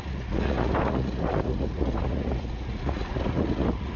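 Wind buffeting the microphone of a camera on a moving bicycle: a loud, steady low rumble that rises and falls in irregular gusts.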